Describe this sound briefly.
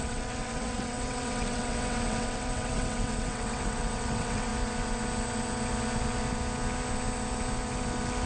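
DJI Phantom quadcopter's motors and propellers buzzing steadily, heard close up from the GoPro Hero3 mounted on the drone itself.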